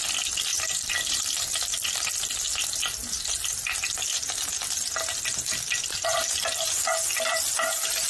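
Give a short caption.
Cumin seeds sizzling in hot oil in a non-stick pan, with the clicks and scrapes of a metal slotted spoon stirring.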